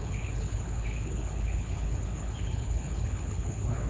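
Steady high-pitched insect chorus, with a low rumble underneath.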